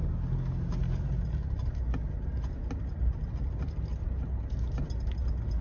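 Pickup truck cabin noise while driving slowly over a rough dirt road: a steady low engine and road rumble with small rattles and knocks as the vehicle shakes.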